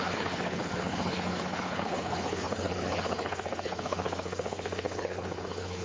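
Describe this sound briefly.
Heavy-lift helicopter flying low overhead, its rotor and engine making a steady drone.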